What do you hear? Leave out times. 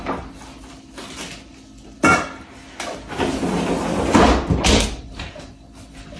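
Kitchen cookware and utensils being handled.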